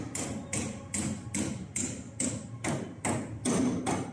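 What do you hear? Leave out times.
Hand hammering on a building site.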